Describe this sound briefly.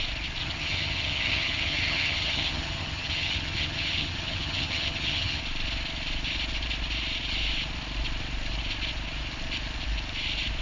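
Yamaha XT660R's single-cylinder four-stroke engine pulling away.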